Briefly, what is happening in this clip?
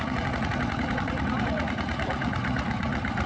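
Kubota RT120 power tiller's single-cylinder diesel engine running under load as it hauls a laden trailer through soft mud, a steady rapid beat of firing strokes.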